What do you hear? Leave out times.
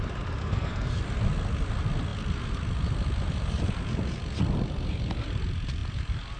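Steady, fluctuating rumble of wind on the microphone during a bicycle ride, with no voices.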